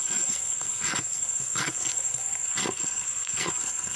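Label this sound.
knife chopping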